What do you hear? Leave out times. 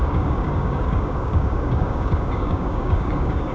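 Steady road noise inside a car cabin at highway speed: a low rumble of tyres on pavement and engine hum, with no change in level throughout.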